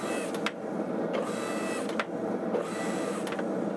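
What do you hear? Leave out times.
Hand hammer blows on hot steel, over a steady rushing noise from the shop.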